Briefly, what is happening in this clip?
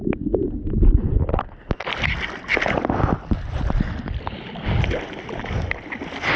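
Ocean water churning and splashing right at the camera.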